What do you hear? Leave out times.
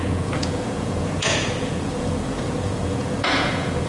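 Irregular metallic clicks and clinks of hand tools working the power steering line fittings. A quick run of light clicks comes first.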